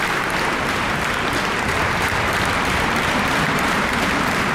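A large crowd applauding steadily: many hands clapping together.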